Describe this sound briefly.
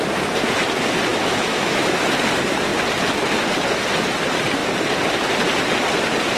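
Steady rush of water splashing and churning at the pond's edge, an even noise that holds without let-up.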